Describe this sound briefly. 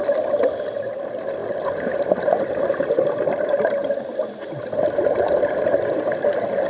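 A scuba diver's regulator breathing underwater.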